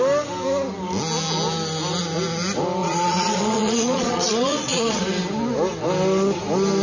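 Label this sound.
RC truck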